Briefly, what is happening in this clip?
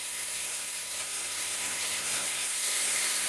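Standing steam locomotive Southern Railway 4501 venting steam: a loud, steady hiss with a low, even hum beneath it.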